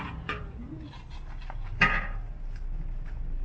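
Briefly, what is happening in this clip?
Tableware clinking: cups and metal utensils knocking against a metal serving tray, a handful of separate light clinks at uneven intervals.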